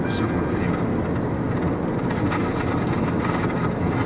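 Steady road and engine noise inside a moving car at highway speed: an even rumble of tyres and engine heard from the cabin, starting abruptly just after the opening.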